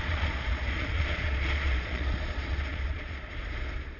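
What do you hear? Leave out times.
Snowmobile engine running while under way, its pitch rising and falling as the throttle is opened and eased. There is heavy wind noise on the microphone.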